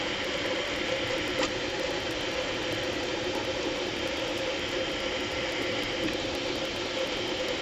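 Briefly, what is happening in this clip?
Bambu Lab A1 3D printer running a print, its stepper motors whining and fans whirring in a busy, fluttering chatter, sped up tenfold.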